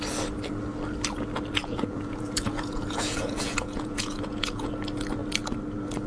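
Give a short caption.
Close-miked mouth sounds of a person biting and chewing stuffed lamb tripe parcels: a steady stream of short smacks and clicks, over a constant low hum.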